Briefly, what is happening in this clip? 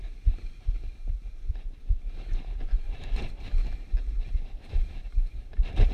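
Skis running down a groomed snow slope: wind buffeting the camera's microphone as a steady low rumble.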